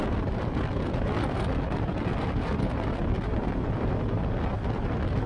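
Motorcycle riding at a steady road speed: engine and rushing air blend into an even, unbroken noise.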